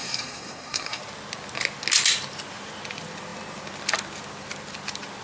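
Irwin Vise-Grip self-adjusting wire stripper clamping and stripping the insulation off a wire: a few scattered sharp clicks, the loudest a quick pair about one and a half seconds in.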